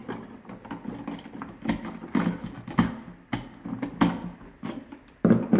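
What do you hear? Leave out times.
Needle-nose pliers and copper wires being worked on a light switch: scattered clicks, scrapes and rustles of metal on metal.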